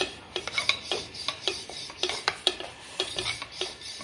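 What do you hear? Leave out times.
Puran poli dough being pressed out by hand and rolled with a wooden rolling pin on a floured glass plate: irregular rubbing with many light taps and clicks against the glass.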